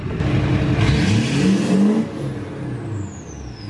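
Duramax LLY 6.6-litre V8 turbodiesel revved once through large five-to-seven-inch exhaust tips: the engine note climbs about a second in, peaks near the middle and drops back to idle. A high whistle falls in pitch as the revs come down.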